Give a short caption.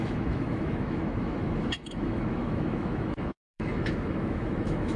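Steady airliner cabin noise in flight, the even low rush of engines and airflow heard from a passenger seat, with a few faint clicks.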